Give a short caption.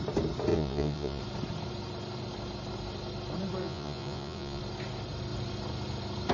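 Engine running steadily at idle, powering an interlocking block-making machine while its levers are worked.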